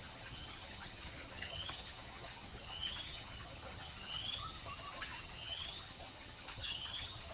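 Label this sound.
insects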